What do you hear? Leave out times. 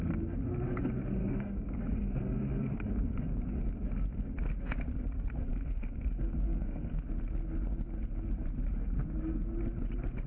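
Wind buffeting the microphone and tyre rumble of a bicycle riding along a path, with a low wavering hum underneath.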